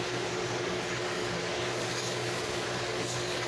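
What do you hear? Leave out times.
A steady low mechanical hum fills the room, and over it come faint, short scratchy strokes of a straight razor cutting a week's growth of stubble through lather, at several moments.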